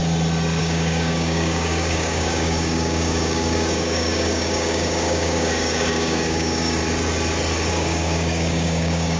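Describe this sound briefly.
Kubota BX1870 compact tractor's three-cylinder diesel engine running at a steady speed while it plows snow.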